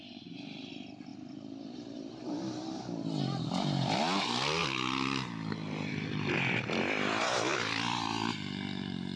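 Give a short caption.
Motocross dirt bike engines revving hard and dropping back, the pitch rising and falling as the riders open and close the throttle.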